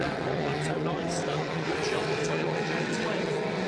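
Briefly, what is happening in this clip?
Several banger racing cars' engines revving together, their pitches rising and falling as the pack jostles round the shale oval, with a few brief sharp clicks among them.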